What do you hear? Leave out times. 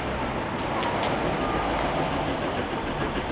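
Steam locomotive JA1275, a New Zealand Railways JA-class 4-8-2, approaching at low speed with its train of carriages: a steady, even rumble with a few faint sharp clicks.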